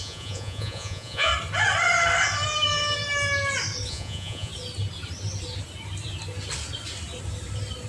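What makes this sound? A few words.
rooster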